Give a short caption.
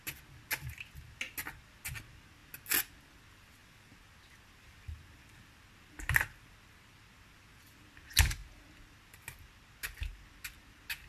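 Small knife pricking Belgian endive heads in a stainless steel frying pan, its tip clicking faintly against the metal bottom.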